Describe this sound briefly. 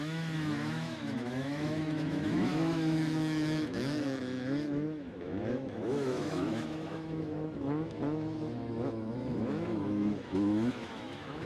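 Several dirt-bike engines revving, overlapping, their pitch rising with each burst of throttle and falling as it is released, at times held steady at high revs.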